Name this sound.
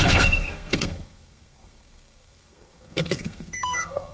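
starter motor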